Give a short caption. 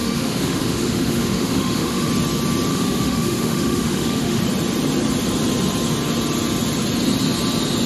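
Hydraulic metal baler's power unit running with a steady mechanical hum.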